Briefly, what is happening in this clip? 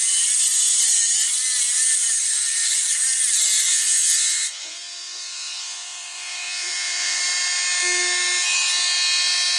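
Dremel rotary tool with a thin grinding disc cutting off a protruding piece at a camera's tripod mount: a high whine that wavers in pitch as the disc bites.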